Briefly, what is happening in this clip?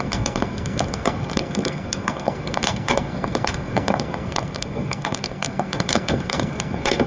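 Wood fire in small camp stoves crackling.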